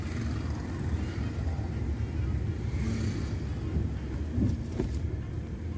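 Car cabin noise while driving: steady low rumble of engine and road. A couple of light clicks come about four and a half seconds in.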